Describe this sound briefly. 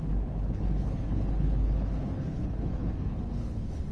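Volvo FH16 750's 16-litre straight-six diesel heard from inside the cab, a steady low rumble whose pitch drifts up and down a little as the truck drives slowly through town traffic.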